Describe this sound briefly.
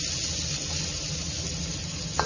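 Prawns frying in melted butter in a wok: a steady sizzle.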